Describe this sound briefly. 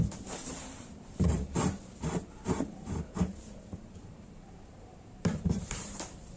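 Hand embroidery: a needle poked through new, tightly hooped fabric and the thread drawn out, giving a series of irregular soft knocks and rubbing scrapes.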